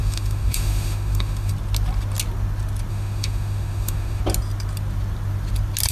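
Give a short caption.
Scattered small clicks and taps of tools on a Homtom ZOJI Z7 smartphone's plastic and metal parts during disassembly, a few of them sharper than the rest, over a steady low electrical hum.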